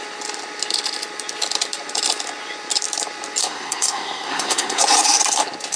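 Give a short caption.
Hand assembly of an aluminium extrusion frame: an Allen key and small metal parts clicking, scraping and rattling at irregular intervals as screws are turned.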